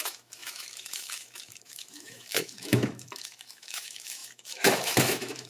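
A plastic zip-top bag crinkles and rustles as it is handled and the coiled flat Ethernet cable is pulled out of it. There are two louder bursts of crinkling, about three and five seconds in.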